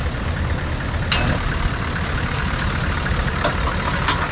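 A 4x4's engine idling steadily, with several sharp clicks as the winch hook and line are handled at the front bumper.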